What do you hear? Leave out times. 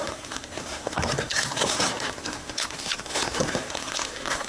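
Light, scattered clicks, taps and rustles of hands handling a Samsung laptop as its plastic lid is closed and pressed shut along the edges.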